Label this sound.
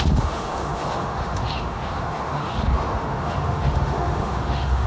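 bird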